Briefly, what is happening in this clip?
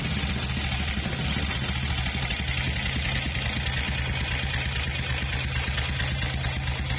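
BSA B40's 350 cc single-cylinder four-stroke engine idling with a steady, even beat.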